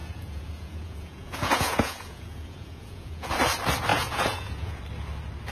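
Crisp potato chips rustling and crunching as they are tossed in a large tub, in bursts about every two seconds. A steady low hum runs underneath.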